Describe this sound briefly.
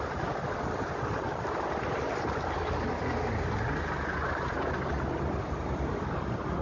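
Steady rush of wind and road noise from a mountain bike ride through slow traffic, with car and motorcycle engines running around it.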